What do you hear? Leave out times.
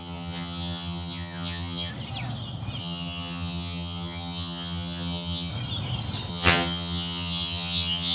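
Outdoor ambience of insects and birds: a short high-pitched chirp repeats at a steady pace, with scattered bird chirps around it. A few sharp clicks stand out.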